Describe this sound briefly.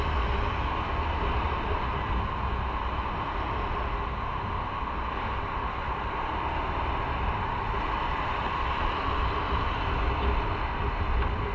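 Motorcycle riding on the road.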